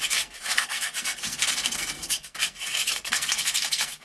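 Sandpaper rubbed by hand along a pipe in quick, repeated back-and-forth strokes, scuffing the surface clean so it can be joined.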